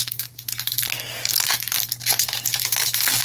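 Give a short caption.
A foil Pokémon trading card booster pack being torn open and crinkled in the hands: a dense, irregular run of crackles and rips.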